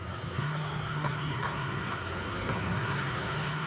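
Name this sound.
cutlery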